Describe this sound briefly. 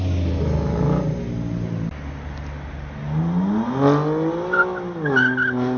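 Several cars accelerating hard past the roadside, one after another.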